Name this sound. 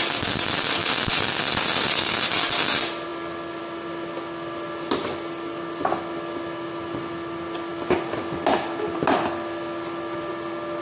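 power tool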